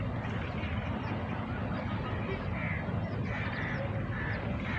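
Birds calling from the riverbank, short rough calls about once a second, over a steady low rumble.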